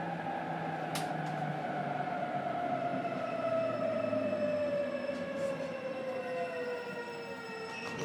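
Running sound inside a JR Kyushu 817 series 3000-subseries electric train's motor car. The Hitachi IGBT VVVF inverter and traction motors whine in several tones that fall steadily in pitch as the train slows, over rumbling wheel and track noise with a few clicks.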